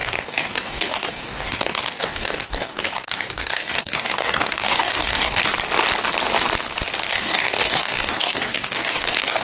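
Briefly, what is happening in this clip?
Plastic packaging being crinkled, rubbed and squeezed by hands.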